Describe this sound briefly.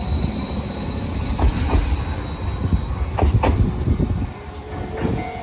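Hiroden tram rolling by on the rails.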